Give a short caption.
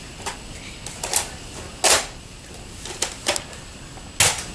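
Nerf foam-dart blasters handled and fired: a run of sharp plastic clicks and snaps at irregular intervals.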